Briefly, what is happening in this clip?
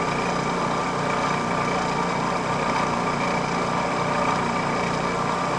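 Vertical milling machine running a single-edge fly cutter in a facing cut across a brass plate: a steady machine whir with several constant tones.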